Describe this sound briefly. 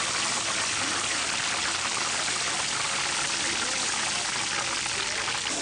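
Oil sizzling and crackling steadily under a skewer frying on a flat-top griddle.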